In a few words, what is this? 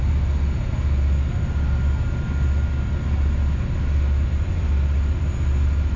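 boat engine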